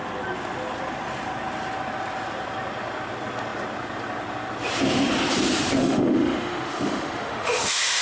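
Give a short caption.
Heavy truck-and-trailer machinery running.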